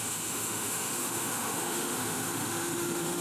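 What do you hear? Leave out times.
Diesel engine of a Hino FG 260 Ti truck hauling a loaded semitrailer, running steadily and getting louder as it approaches and passes close by. Its engine note falls and rises a few times along the way.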